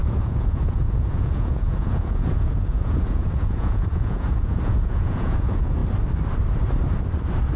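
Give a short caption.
Car driving at highway speed: a steady, heavy low rumble of road and wind noise.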